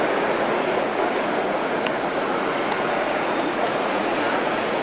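Steady background noise, an even hiss with no distinct events, and a faint click about two seconds in.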